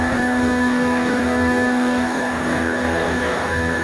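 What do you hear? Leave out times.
Motor and propeller of a 1/5-scale Art-Tech Cessna 182 RC plane heard from on board in flight: a loud, steady whine.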